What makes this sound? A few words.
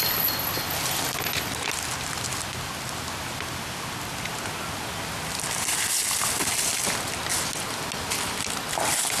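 disc golf basket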